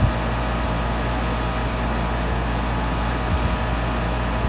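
Steady background hum and hiss, with a couple of faint soft knocks as small greasy metal parts are handled.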